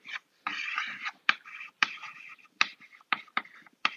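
Chalk on a blackboard while a figure is being drawn: faint sharp taps and short scratching strokes, with one longer scratch about a second in and about half a dozen separate taps after it.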